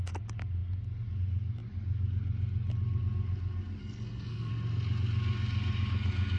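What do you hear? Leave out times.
Diesel locomotives at the head of a BNSF freight train passing close by, their engines running with a deep, steady drone.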